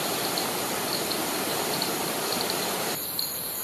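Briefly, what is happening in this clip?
An insect shrilling steadily at a high pitch with a pulsing texture.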